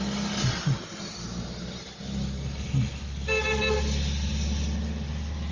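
Car passing on a wet road with a steady low engine rumble, and a car horn giving a few quick short toots just past halfway.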